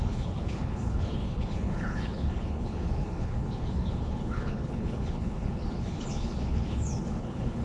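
Outdoor ambience: a steady low background rumble with a few faint, scattered bird chirps, including two brief high chirps falling in pitch near the end.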